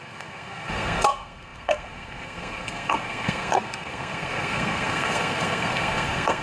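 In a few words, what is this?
axe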